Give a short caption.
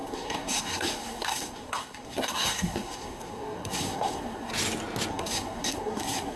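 A utensil clinking and scraping against a metal baking tray while cubed butternut squash is tossed in it, a handful of sharp clicks and knocks over a steady low hum.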